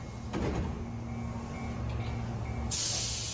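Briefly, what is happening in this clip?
Pneumatic sliding doors of a Tobu 8000 series commuter train.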